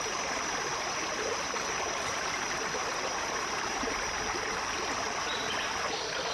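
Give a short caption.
Small rocky stream running, a steady rush of water.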